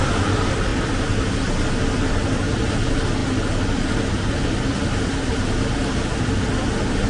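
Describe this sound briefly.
Steady low rumble with a faint hiss above it, level throughout.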